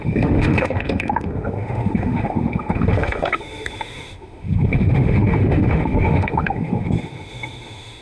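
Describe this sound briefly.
Scuba diver breathing through a regulator.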